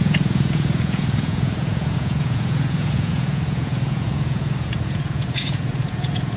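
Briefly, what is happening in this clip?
A steady low engine-like drone.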